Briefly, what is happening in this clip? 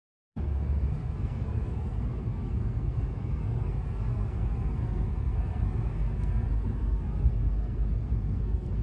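Car driving in traffic, heard from inside the cabin.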